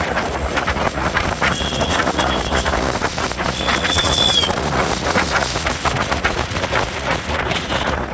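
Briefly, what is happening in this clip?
Wind buffeting the microphone on a moving motorcycle, over steady engine and road noise, with a few short high-pitched beeps.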